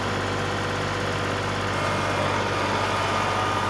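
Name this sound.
tractor engine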